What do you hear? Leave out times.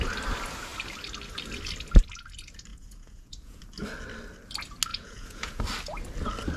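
Scattered small clicks and taps as a metal pick works inside the engine block's coolant port, fishing out a broken piece of the plastic coolant pipe.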